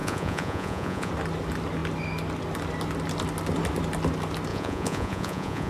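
Thick ground-lentil batter being beaten by hand in a steel bowl to make it fluffy: a run of irregular wet slapping and squelching clicks, over a steady low hum.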